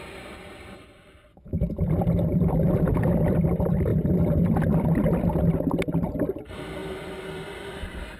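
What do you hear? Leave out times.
Scuba diver breathing through a regulator underwater.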